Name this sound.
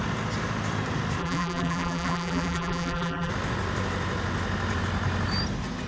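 car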